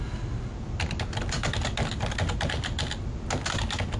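Typing on a computer keyboard: a quick run of keystrokes starting about a second in, a short pause, then a few more keystrokes near the end.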